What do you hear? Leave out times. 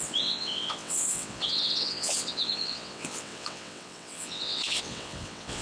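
Songbirds singing in short, high, warbling phrases again and again.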